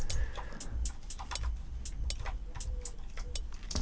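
Dry hi-hat and cymbal loop playing back from a DAW with no echo effect on it: short, crisp hi-hat ticks about four a second, evenly spaced.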